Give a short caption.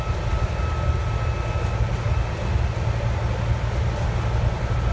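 Scania N250UD bus on the move, heard inside the cabin: its five-cylinder diesel and ZF Ecolife automatic gearbox run at a steady cruise with a deep constant drone and tyre and road noise.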